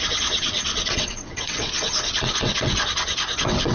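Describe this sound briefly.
Knife blade sawing back and forth across a thin bamboo skewer to cut it: a run of quick scraping strokes with small clicks.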